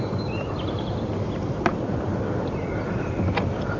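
Outdoor ambience: a steady low background rumble with small birds chirping faintly, and two sharp clicks, about two seconds in and again near the end.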